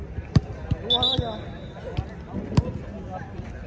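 Footballs being kicked on a grass pitch: sharp thuds, the two loudest shortly after the start and again about two seconds later, with a few softer touches between them.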